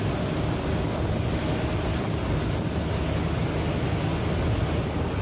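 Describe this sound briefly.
Truck engine running under way at speed, heard from inside the cab, with road and wind noise.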